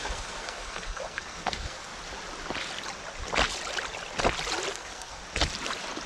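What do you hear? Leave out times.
Fast, high creek water rushing past an inflatable kayak, with choppy water slapping and splashing against the bow.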